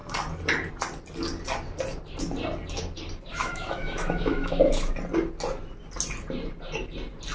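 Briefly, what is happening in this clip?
Close-up wet eating sounds: chewing and lip-smacking on chicken feet curry and rice, an irregular run of sticky clicks and squelches.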